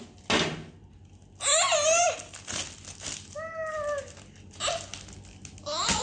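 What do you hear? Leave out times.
Clear plastic wrap crinkling and rustling in short, separate rustles as it is peeled off a wooden toy board.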